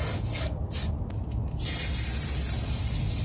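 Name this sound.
spray can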